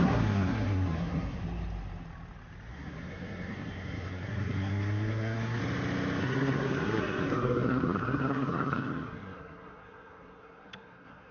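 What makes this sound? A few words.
truck engine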